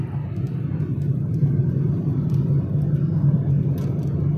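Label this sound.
vehicle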